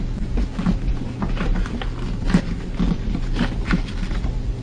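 Sheet of paper being folded and creased by hand into a paper airplane's wings: irregular soft crinkles and taps, over a low steady hum.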